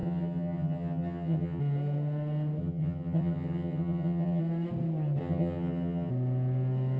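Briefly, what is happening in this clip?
Chevrolet Chevy race car's four-cylinder engine heard from inside the cabin at racing speed. It climbs through the revs and drops in pitch at each gear change, with deeper dips and recoveries where it slows for corners.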